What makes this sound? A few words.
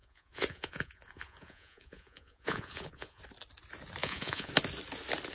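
shrink wrap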